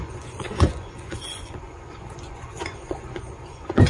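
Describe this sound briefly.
Light computer-mouse clicks and small knocks at a desk.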